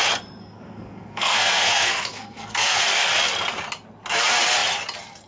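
Silver Reed SK160 mid-gauge knitting machine carriage pushed back and forth across the needle bed, knitting rows of a gauge swatch: four passes of about a second each with short pauses between, then it stops.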